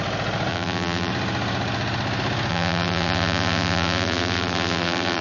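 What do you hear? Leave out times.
A motor running steadily with a low hum, its pitch shifting slightly now and then.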